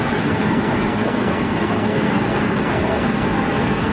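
Fire apparatus diesel engines and pumps running steadily under load, supplying an aerial ladder's master stream: a loud, even din with a constant low hum.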